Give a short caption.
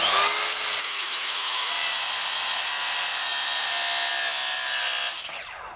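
Miter saw cutting steel strut channel in three long runs with a high, steady whine.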